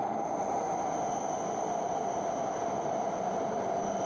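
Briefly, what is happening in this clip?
H5 series shinkansen pulling slowly into the station and braking, with steady running noise and a whine that slowly falls in pitch as the train slows.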